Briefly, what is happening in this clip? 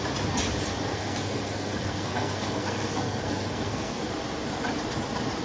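Steady machinery noise of an automated inspection machine and its factory surroundings, with a few faint scattered clicks.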